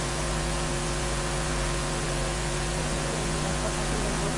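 Steady electrical mains hum with a constant hiss.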